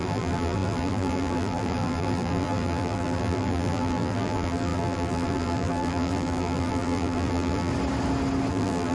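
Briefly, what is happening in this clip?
Asphalt milling machine (cold planer) running with a loud, steady machine drone.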